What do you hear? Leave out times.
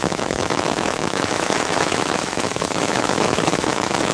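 Steady rain pattering on an umbrella, a dense spatter of drops.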